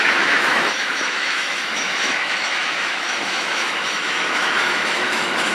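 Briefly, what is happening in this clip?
A long freight train of double-stacked container wagons and car-carrier wagons rolling past.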